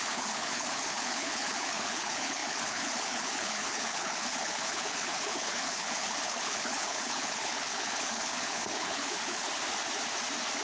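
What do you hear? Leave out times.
Small woodland waterfall.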